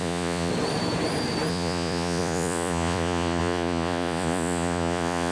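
Loaded semi-truck's diesel engine running hard under acceleration, with a high whine that climbs in pitch about two seconds in and then holds.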